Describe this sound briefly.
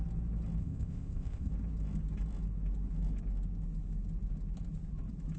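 Car engine and road noise heard from inside the cabin while driving.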